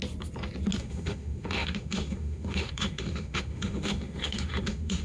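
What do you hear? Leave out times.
Irregular clicking and scratching as a garden-hose adapter is turned by hand onto the threaded water inlet of a Sun Joe SPX3000 electric pressure washer.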